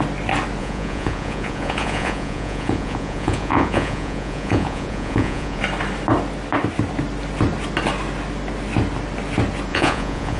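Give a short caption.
Pink silicone scraper and hands knocking and scraping against a glass mixing bowl while shaggy bagel dough is mixed.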